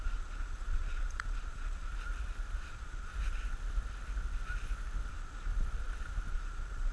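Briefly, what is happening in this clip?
Outdoor microphone rumble and handling noise from a camera carried by someone walking along a dirt trail.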